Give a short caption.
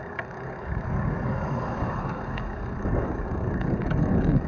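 Riding noise from a camera mounted on a bicycle's handlebars: a steady hum over tyre and wind rumble.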